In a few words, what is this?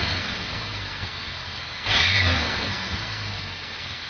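car engine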